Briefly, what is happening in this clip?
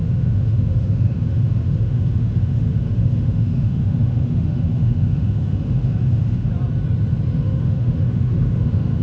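Boeing 737 cabin noise during the climb after takeoff: a steady, loud low rumble of the engines and rushing air, with faint steady whining tones above it.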